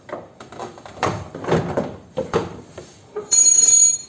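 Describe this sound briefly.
Plastic door trim panel being worked up and off a car door: scraping, rustling and clip knocks.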